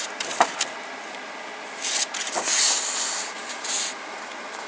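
Clear plastic bag crinkling around a model-kit decal sheet as it is handled, with a faint click about half a second in and a longer rustle about two to three seconds in.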